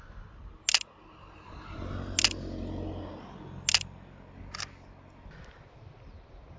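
Sony A7III shutter firing about five times, single sharp clicks spaced one to two seconds apart, over a steady low rumble.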